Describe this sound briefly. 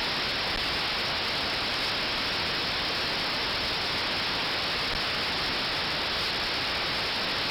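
Loud, steady static hiss, even and unchanging, with no other sound heard through it.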